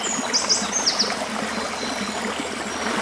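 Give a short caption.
Small creek water rushing and splashing steadily down a short cascade over mossy rocks.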